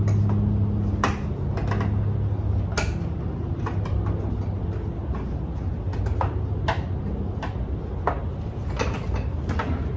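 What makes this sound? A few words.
headlight bezel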